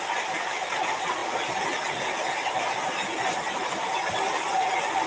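Steady, quiet background noise of a room, an even hiss with a faint hum, with a soft click about a second in.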